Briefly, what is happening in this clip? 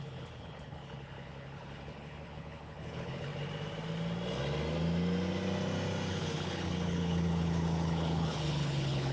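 Cummins N14 inline-six turbo diesel of a 1999 Freightliner FLD120 semi truck running.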